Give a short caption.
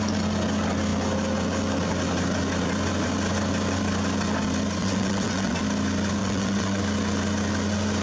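CAT 336D2 hydraulic excavator's diesel engine running steadily, a loud, even low drone with no marked revving or knocks.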